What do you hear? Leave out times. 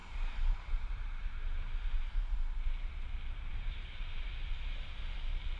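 Wind rumbling and buffeting on a handlebar-mounted action camera's microphone while cycling, over a steady rushing road noise.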